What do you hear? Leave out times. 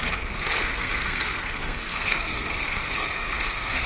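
Steady rushing of river rapids heard from a kayak running them, an even hiss with a low rumble underneath.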